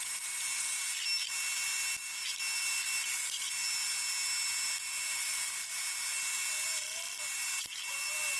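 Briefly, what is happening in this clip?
Electric heat gun running with a steady high whine, preheating a cracked cast-iron Kubota D1105 diesel cylinder head.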